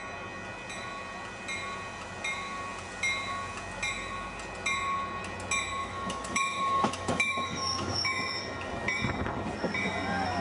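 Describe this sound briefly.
Coaster commuter train pulling into a station, its wheels clicking over the rails with a brief high brake squeal, while a railroad crossing bell dings steadily.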